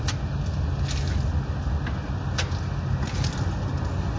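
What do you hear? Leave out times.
Steel trowel slapping and flicking cement render onto a concrete block wall and scraping it off the hand board: about a dozen sharp, irregular slaps and scrapes over a steady low background rumble.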